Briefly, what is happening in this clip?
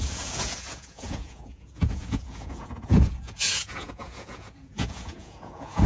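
Clear plastic shrink wrap being torn and crinkled off a Mac mini's cardboard box. Scattered rustles and taps come first.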